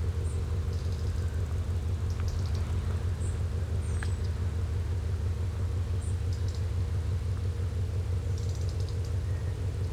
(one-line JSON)
{"title": "Sveio, Norwegen - Norway, Valevag, sheep meadow", "date": "2012-07-22 11:45:00", "description": "Walking to direction Valevag. Standing near to a sheep meadow at a farm house, listening to a motor ship passing by on the Bomlafyord. Birds chirping in the bushes nearby.\ninternational sound scapes - topographic field recordings and social ambiences", "latitude": "59.71", "longitude": "5.48", "altitude": "39", "timezone": "Europe/Oslo"}